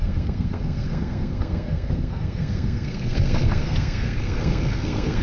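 Mountain bike ridden fast down a dirt singletrack: wind buffeting the camera microphone as a steady rumble, with scattered clicks and knocks from the bike rattling over bumps, louder for a moment about halfway through.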